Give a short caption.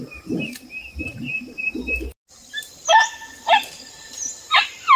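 Animal calls.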